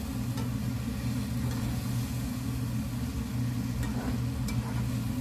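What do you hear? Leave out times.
Tomato masala sauce with milk just stirred in, sizzling in a non-stick frying pan as it is stirred with a spatula. A few sharp clicks of the utensil against the pan.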